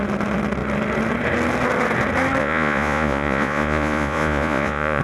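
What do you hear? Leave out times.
Jersey speed skiff's engine running hard at speed, with wind and water rush over the boat.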